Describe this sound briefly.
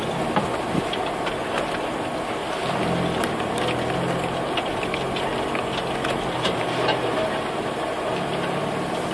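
Car driving, heard from inside the cabin: steady engine and road noise.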